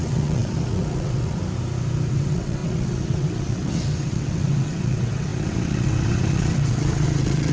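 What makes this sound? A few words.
vehicle engine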